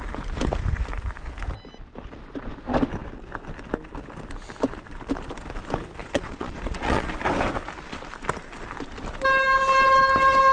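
Rumbling noise with scattered knocks and clicks, then near the end a horn sounds one steady note for about two and a half seconds.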